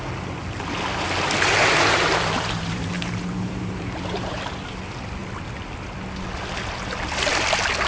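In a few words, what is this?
waves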